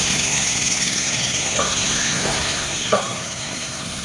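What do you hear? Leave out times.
An engine running under a steady rushing noise.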